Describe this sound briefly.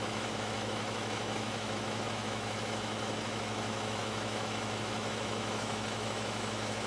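Hermetic refrigeration compressor of a condensing unit running steadily on 240 volts, compressing air, with a constant low hum under an even hiss.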